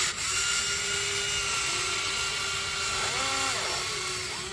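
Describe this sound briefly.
Small electric motors and gearboxes of radio-controlled construction models whining.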